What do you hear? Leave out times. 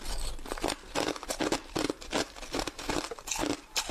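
A person biting into and chewing hard, clear ice, close to a clip-on microphone.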